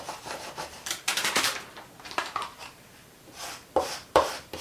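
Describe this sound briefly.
Plastic scraper tool and hands rubbing over transfer tape and vinyl on a parchment-paper backing, with rustling as the plastic sheets are slid and smoothed.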